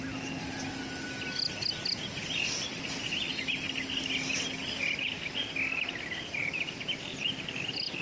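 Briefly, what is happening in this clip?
Outdoor ambience of insects chirping in dense rapid trills.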